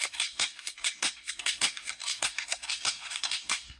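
Plastic toy MP7 submachine gun clicking rapidly as it is fired, about five or six sharp clicks a second, stopping just before the end.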